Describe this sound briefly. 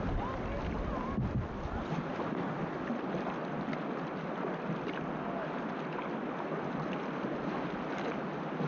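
Rushing river water splashing against a kayak's hull through small rapids, picked up close by a camera on the bow deck, with a few sharp knocks.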